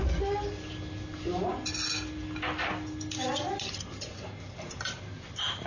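Metal serving spoon and fork scraping and clinking against a glass serving platter as spaghetti is lifted out, in scattered light clicks with a sharper clink about three and a half seconds in.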